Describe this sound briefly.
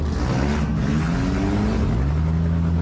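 Demolition derby car engines revving hard, the pitch repeatedly climbing and falling as the cars back up and ram each other.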